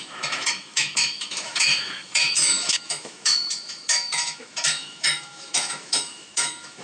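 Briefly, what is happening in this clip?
Irregular clacks and knocks, several with short metallic rings, as toy swords or sticks strike and rattle against a metal bunk-bed frame.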